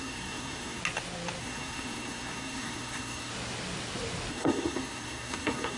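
A few small clicks and knocks of the resin bottle and tools being handled on the tying bench, the loudest a cluster a little past halfway and a last sharp click near the end, over a faint steady hum.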